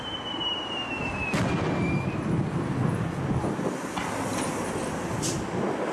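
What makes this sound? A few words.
fireworks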